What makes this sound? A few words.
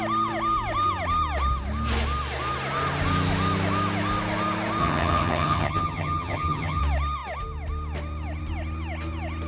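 police siren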